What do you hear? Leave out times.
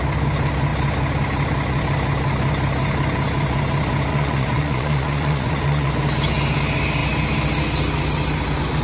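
Heavy truck's diesel engine idling steadily, heard from underneath the truck.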